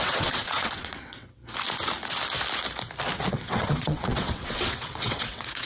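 Packaging crinkling and rustling as items are handled and pulled from a box, in irregular bursts with a short lull about a second in.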